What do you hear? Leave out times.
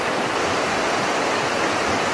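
Steady rush of flowing river water, an even hiss that holds unchanged throughout.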